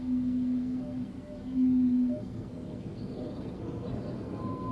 Kirkby Stephen, UK - Singing Viaduct
Multi-channel recording of Smardale Gill Viaduct, a disused railway viaduct in Smardale Gill nature reserve. The stantions on the viaduct whistle as the wind blows across them. Recorded on a sunny and windy mid May afternoon. No people around but a large raven can be heard flying around the valley. Part of a series of recordings for A Sound Mosaic of the Westmorland Dales. Peral M-s stereo mic, 2 x DPA 4060 inside two stantions, 2 x Barcus Berry contact mics on a wire mesh attached to the stantions